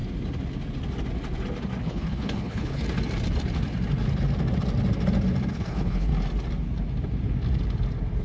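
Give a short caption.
Automatic tunnel car wash heard from inside the car: water jets spraying over the windshield and body with a steady rushing noise.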